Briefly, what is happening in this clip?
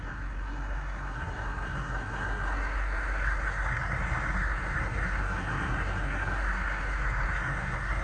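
1999 Chevrolet step-van school bus engine idling steadily with the hood open.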